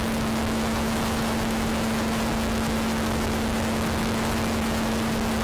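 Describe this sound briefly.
Blade 360 CFX electric RC helicopter heard through its own onboard camera: a loud motor-and-rotor hum held at one steady pitch, buried in heavy wind rushing over the microphone.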